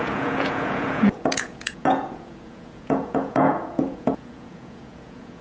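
Metal spoon clinking against a glass dessert bowl while stirring cream cheese and condensed milk: a series of sharp, briefly ringing clinks in two bursts. A steady hiss before them stops about a second in.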